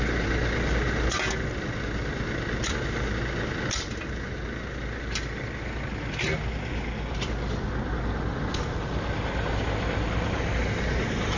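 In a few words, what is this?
truck engine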